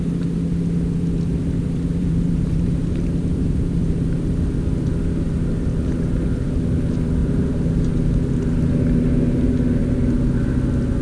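Bow-mounted Minn Kota Ultrex electric trolling motor running, a steady low hum of several held tones that grows slightly louder, with low rumble underneath. One sharp click comes just after the start.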